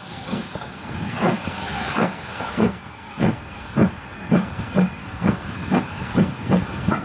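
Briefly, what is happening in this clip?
Steam locomotive standing with a steady hiss of escaping steam.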